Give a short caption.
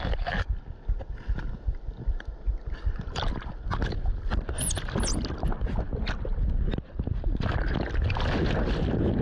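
Water rushing and splashing against a handheld action camera as it dips in and out of the surf, with wind buffeting the microphone and many sharp knocks of water on the housing.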